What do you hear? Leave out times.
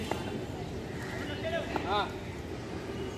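Outdoor ground ambience: a steady background rumble with distant voices.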